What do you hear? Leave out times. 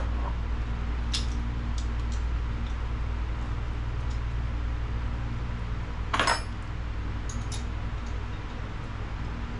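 Scattered metallic clinks and taps of small tools and metal fittings being handled, about a dozen.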